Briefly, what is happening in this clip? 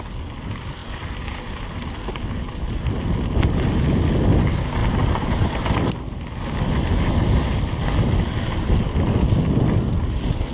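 Mountain bike riding fast down dirt singletrack: a steady rush of wind on the microphone over the crunch of tyres on dirt, with frequent clicks and rattles from the bike jolting over bumps.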